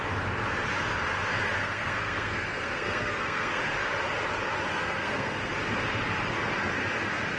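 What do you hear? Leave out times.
Air Canada Boeing 777's twin GE90 turbofans running at high thrust as the jet rolls away down the runway on its takeoff run: a loud, steady jet engine noise whose deep low rumble eases off slightly as it moves away.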